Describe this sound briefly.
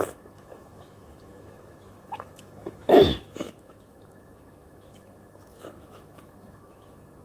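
A person eating ripe mango flesh off the peel.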